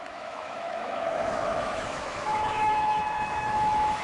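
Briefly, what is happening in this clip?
Indian Railways WAP-7 electric locomotive and its long rake of passenger coaches passing at speed.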